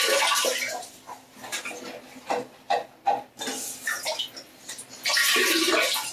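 Water splashing and trickling in two spells of a second or two each, with small knocks and clicks between, as the leftover water in a flushed, drained toilet tank is mopped out with a rag.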